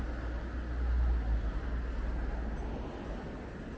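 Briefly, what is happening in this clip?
Road traffic passing close by.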